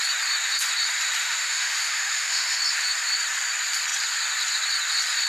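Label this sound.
insects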